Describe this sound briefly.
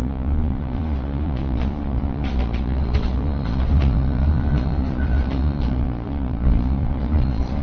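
Cabin noise aboard a Mercedes-Benz eCitaro battery-electric bus on the move: a low road rumble with scattered rattles and knocks.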